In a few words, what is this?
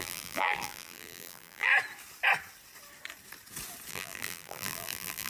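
dog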